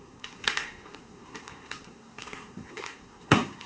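Hands handling a cardboard CD photobook package: a few faint scrapes and light taps, then a sharp, louder knock about three and a half seconds in as the package is opened.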